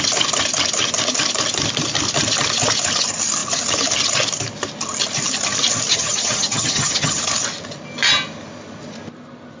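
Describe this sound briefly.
Metal kitchenware being worked hard by hand: a run of quick clattering strokes.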